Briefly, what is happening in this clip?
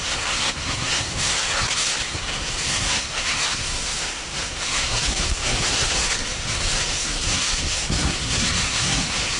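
Blizzard survival sleeping bag's crinkly sheet material rustling and crackling in irregular bursts as it is shaken open and pulled out, over a steady rumble of wind on the microphone.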